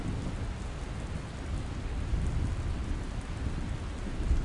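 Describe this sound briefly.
Thunderstorm.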